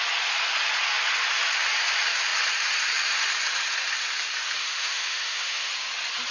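Bachmann HO scale Toby the Tram Engine model train with its coach and trucks running past on the track, a hissing rattle that swells about one and a half to two and a half seconds in and then fades.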